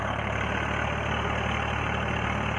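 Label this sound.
model tractor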